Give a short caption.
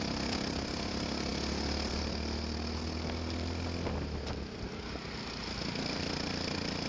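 Briggs & Stratton LO206 four-stroke kart engine heard onboard at racing speed.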